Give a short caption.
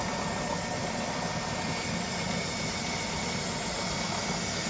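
Homemade chicken plucker running steadily: the electric motor and belt drive turning the drum with its rubber plucking fingers, a constant mechanical whirr and hum.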